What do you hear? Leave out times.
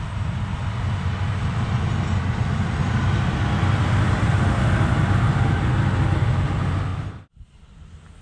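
Diesel shunting locomotive's engine running as it approaches and passes close by, the engine hum and running noise growing louder.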